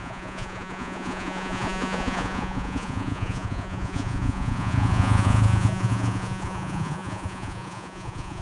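A motor vehicle passing on the road: its engine hum grows louder, peaks about five and a half seconds in, then fades.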